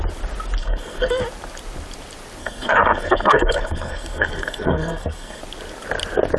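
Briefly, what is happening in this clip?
Underwater sound from a freediving spearfisher's camera.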